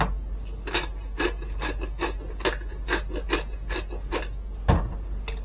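Hand pepper mill grinding black peppercorns: a quick, even run of short grinding strokes, about four a second, stopping about a second before the end.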